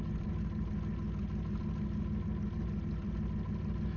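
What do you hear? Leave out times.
Boat motor running steadily at low speed, an even hum throughout.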